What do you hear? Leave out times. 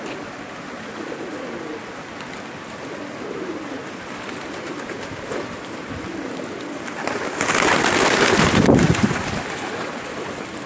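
A flock of feral pigeons cooing softly as they feed.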